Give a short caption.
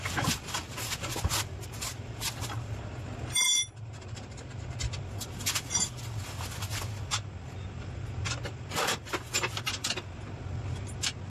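Luggage and gear being handled and unloaded.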